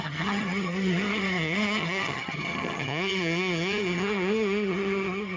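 Enduro motorcycle engine under load on a steep dirt climb. Its note rises and falls again and again as the throttle is worked, and is loudest in the middle.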